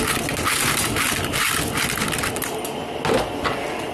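Two pounds of rinsed rice being poured from a plastic bag into a pot of boiling broth: a dense rush of small clicks and rustling for about two and a half seconds, then it quiets, with a single knock a little after three seconds.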